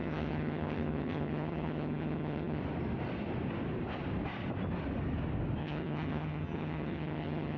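Freight train of tank cars rolling past close by: a loud, steady rumble of steel wheels on rails, with scattered clacks as the wheels cross the rail joints.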